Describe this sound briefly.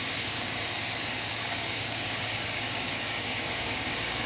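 Large log band saw at a sawmill running steadily: a low motor hum under a steady high hiss.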